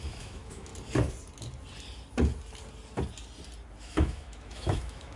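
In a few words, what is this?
footsteps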